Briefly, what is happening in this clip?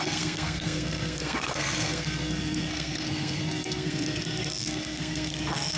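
Heavy rain falling on river water, with a steady low hum underneath.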